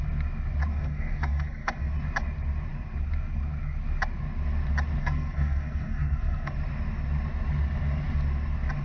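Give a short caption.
Wind rushing over the camera's microphone in paragliding flight: a steady deep rumble, with scattered light clicks.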